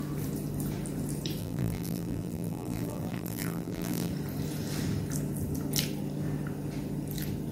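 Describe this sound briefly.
Fingers mixing rice with curry on a plate by hand, making faint, scattered small clicks, over a steady low hum.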